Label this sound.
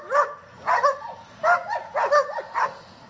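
dog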